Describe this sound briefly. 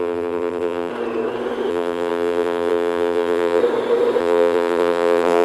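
Electric stand mixer running at medium speed, its paddle creaming butter with brown and powdered sugar in a glass bowl.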